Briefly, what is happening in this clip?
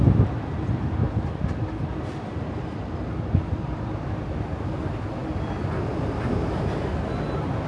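Hong Kong double-decker electric tram running along its rails, heard from the upper deck: a steady rumble and rattle with wind on the microphone.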